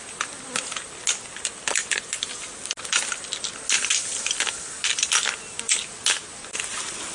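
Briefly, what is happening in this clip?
Roasted cockle shells clicking and clacking against one another and against the stone slab as they are picked up and dropped into a woven bamboo basket.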